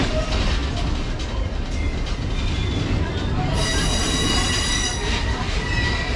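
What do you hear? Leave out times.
Passenger train rolling on the rails with a steady low rumble.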